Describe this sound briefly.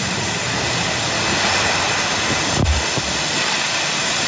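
A steady hiss.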